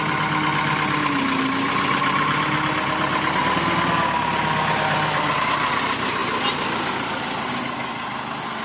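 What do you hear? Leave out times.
Tractor loader backhoe's engine running steadily as the machine drives and maneuvers.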